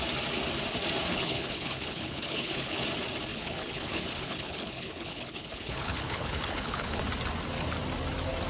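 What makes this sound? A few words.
rain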